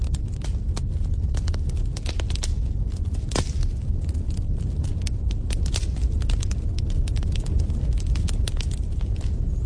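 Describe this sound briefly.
Wood fire crackling in a fireplace.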